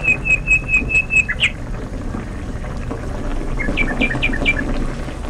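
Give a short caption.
A small bird chirping in short runs of quick, evenly spaced high notes, several times over, the two longest runs of seven or eight notes, over a faint steady background.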